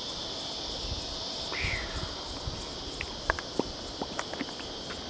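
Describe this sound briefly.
Footsteps on a path, as irregular small clicks and scuffs, over a steady high drone of insects.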